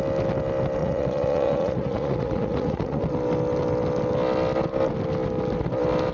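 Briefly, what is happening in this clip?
Yamaha R1M crossplane inline-four with an SC Project exhaust running at a steady cruise under light throttle.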